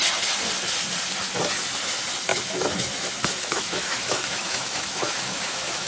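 Onion, tomato and ground spices sizzling in hot oil in a metal kadai, stirred with a wooden spatula that scrapes and clicks against the pan. The sound drops out for an instant just after the start.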